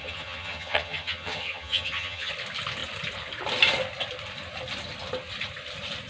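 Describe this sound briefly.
Kitchen tap running into a metal sink while dishes are washed and rinsed, with plates clinking against each other and the sink now and then.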